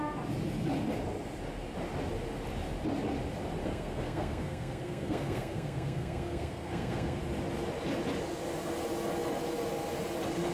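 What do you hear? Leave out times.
Former Hankyu electric railcar heard from inside while running: traction motors whine in several steady tones over the rumble of wheels on rails, with an occasional click from the track.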